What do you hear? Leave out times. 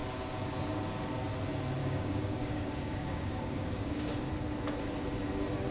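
Race car engine noise, steady and mechanical.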